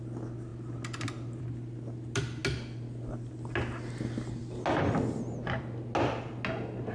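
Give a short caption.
Scattered light metallic clicks and taps from a torque wrench and socket being worked on the wiper motor assembly's mounting nuts, over a faint steady low hum.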